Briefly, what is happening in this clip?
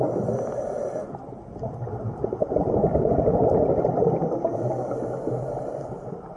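Muffled underwater water noise: swells of low rushing sound.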